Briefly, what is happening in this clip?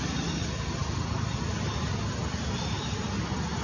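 Steady outdoor background noise.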